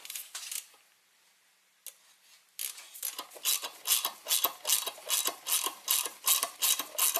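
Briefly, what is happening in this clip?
Hand ratchet wrench being worked in quick strokes.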